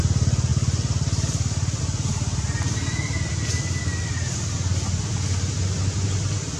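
A motor engine running steadily with a low, fast, even pulsing, slowly getting quieter. A faint thin high tone sounds for about a second and a half near the middle.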